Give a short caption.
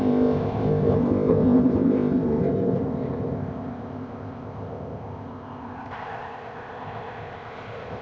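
Steady outdoor rushing noise of wind and traffic.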